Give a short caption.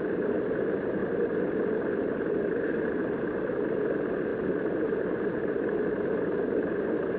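Steady, muffled rush of river current heard through an underwater camera.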